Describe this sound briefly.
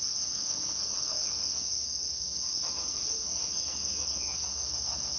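Steady, high-pitched chirring of an insect chorus, with a faint low hum underneath.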